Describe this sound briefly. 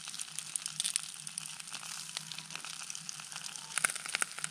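Tuna collar sizzling and crackling as it grills skin side down, a steady hiss with many fine pops.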